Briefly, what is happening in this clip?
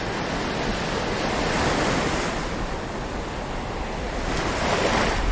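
Atlantic Ocean surf lapping and washing on a beach.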